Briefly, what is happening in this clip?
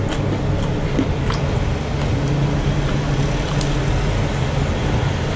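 A steady low hum, with faint scattered clicks and crunches of someone eating crispy fried chicken skin and rice by hand.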